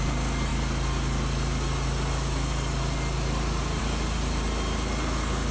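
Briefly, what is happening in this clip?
Norwood portable bandsaw mill running, its engine steady under load and the band blade hissing through a log.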